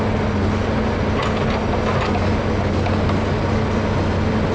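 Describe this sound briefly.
Diesel engine of a knuckleboom log loader running steadily under a working load.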